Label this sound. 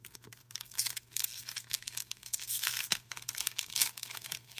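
foil wrapper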